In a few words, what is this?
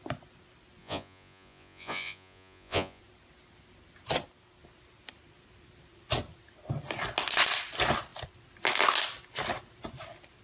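slime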